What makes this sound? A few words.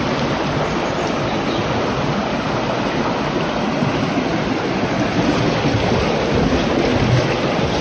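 stream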